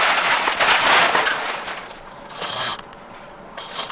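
Plastic packaging rustling and crinkling as it is handled, densest for the first two seconds, then softer with two short crinkly bursts later on.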